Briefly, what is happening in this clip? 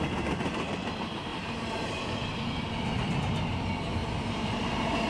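Empty intermodal well cars of a freight train rolling past, their steel wheels running on the rails in a steady, loud rumble.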